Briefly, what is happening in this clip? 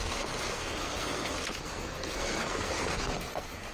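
Sea water washing and sloshing around shoreline rocks, with wind noise on the microphone.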